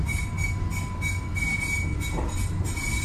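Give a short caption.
Sydney light rail tram (Alstom Citadis) running along street track with a steady low rumble and a steady whine.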